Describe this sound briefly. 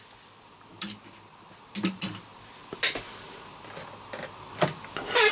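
Irregular small clicks and taps of hands handling small parts and tools at a workbench, about eight in all.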